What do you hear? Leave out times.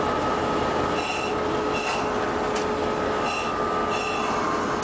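Diesel locomotive running at rest, heard inside its cab as a steady noise with a constant two-tone hum.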